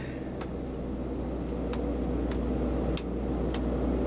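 Kohler 10 kW four-cylinder marine generator running steadily while its control-panel toggle switches are flipped with a series of sharp clicks, switching off the electrical loads so the set is left running unloaded, freewheeling.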